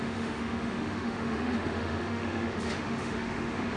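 A steady low machine hum runs throughout, with a few faint crisp crunches of watermelon being bitten and chewed.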